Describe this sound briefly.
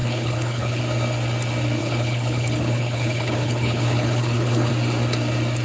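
Metal lathe running steadily with a low motor hum during single-point threading of a 1-inch, 8-threads-per-inch thread.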